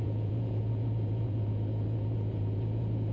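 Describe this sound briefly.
Cessna 175's piston engine and propeller droning steadily in flight, heard from inside the cockpit as a strong low hum.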